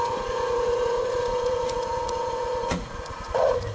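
Steady electric whine of the shop's motor-drive setup, a rotary phase converter feeding VFDs, which cuts off with a sharp switch click about three seconds in. A short clunk follows half a second later.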